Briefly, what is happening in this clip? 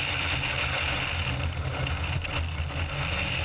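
Honda Civic Type R rally car's four-cylinder engine running hard at speed on a gravel stage, with steady road and gravel noise.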